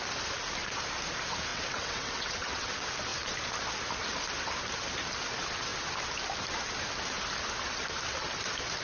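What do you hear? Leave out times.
Steady rain falling on glazed Korean earthenware onggi jars and their lids, a constant hiss with scattered sharp drop taps on the pottery.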